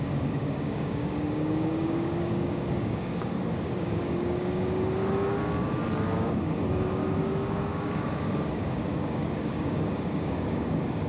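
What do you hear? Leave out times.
Car driving at road speed, heard from inside the cabin.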